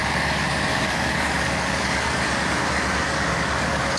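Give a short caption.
Massey Ferguson tractor diesel engines running steadily under load, pulling a heavily loaded sugarcane trolley.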